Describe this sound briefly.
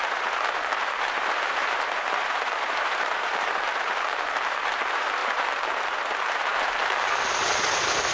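Heavy rain falling steadily: an even, unbroken hiss.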